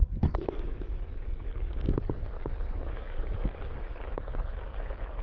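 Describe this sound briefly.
Water sloshing against a camera at the surface.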